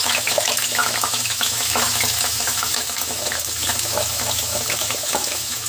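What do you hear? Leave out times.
Cut red onions frying in hot oil in a nonstick pan.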